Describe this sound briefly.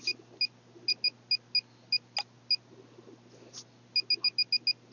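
Handheld RF meter beeping faintly in short rapid runs of high-pitched beeps, separated by brief gaps: its audible alert that it is picking up a radio-frequency field, with the display reading 30–40 V/m. Handling rustle runs through it.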